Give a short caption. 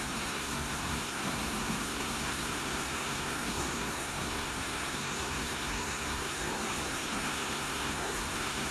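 LMS Royal Scot class steam locomotive No. 46100 blowing off steam through its safety valves: a loud, steady hiss that does not let up. It is the sign of a boiler at full working pressure while the engine stands.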